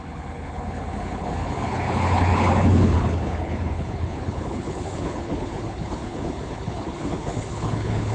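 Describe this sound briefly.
Diesel engine drone of InterCity 125 HST Class 43 power cars. A departing train's rear power car fades as it runs away. After a cut, another HST approaches and passes close by.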